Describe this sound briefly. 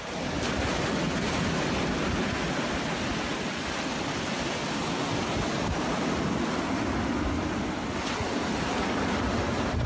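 Sea surf breaking and washing over a shore of chalk boulders and sand, swelling and easing several times, with wind buffeting the microphone in gusts.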